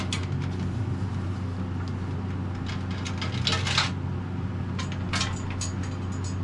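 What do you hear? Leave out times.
Light clicks and rustles of electrical wires being handled and worked down through a boat cabin's wall, over a steady low hum.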